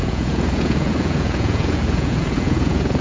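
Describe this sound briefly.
An MD 530-series light helicopter flying, its rotor and engine making a steady sound.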